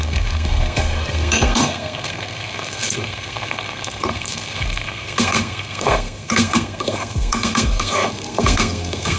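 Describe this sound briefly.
Semolina toasting in melted butter in a non-stick frying pan, stirred with a slotted spatula: the spatula scrapes and taps irregularly against the pan over a soft sizzle.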